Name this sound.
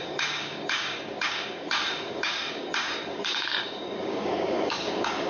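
hammer and anvil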